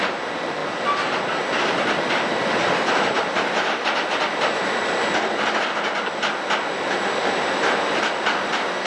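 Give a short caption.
Train running past on the rails: a steady loud rush of wheels on track with a steady high whine over it, and several spells of rapid clicking from the wheels.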